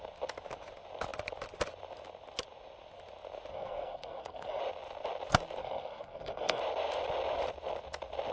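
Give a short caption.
Light radio static with crackle from a vintage cassette-recorder FM/AM radio.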